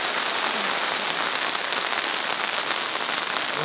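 Steady rain falling on a tent's fabric canopy.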